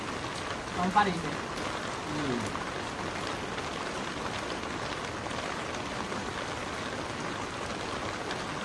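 Steady rain falling throughout, with a brief voice sound about half a second in.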